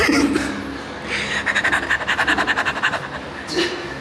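A short grunt from a man exercising, then about a second and a half of fast scratchy rustling.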